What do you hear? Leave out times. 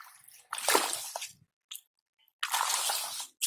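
Hands squelching and splashing as they grope through mud and shallow muddy water, with drips of water. It comes in short, irregular wet bursts with silent gaps between.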